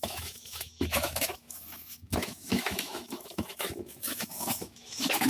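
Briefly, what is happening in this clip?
Corrugated cardboard shipping box being opened by hand: flaps and packing cardboard scraping and rustling in irregular bursts, with short clicks and brief pauses.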